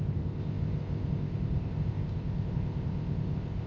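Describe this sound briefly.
Airbus A320 cabin noise in flight: a steady low drone of the engines and rushing air, with a faint steady hum over it.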